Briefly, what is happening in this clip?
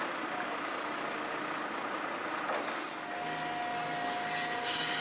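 Hydraulic excavator working.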